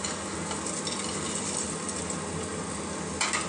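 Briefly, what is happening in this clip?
Boiled potato pieces and fried urad dal badi going into hot masala in a pressure cooker, sizzling and frying, with a steel spoon clinking sharply against the plate and pot a few times.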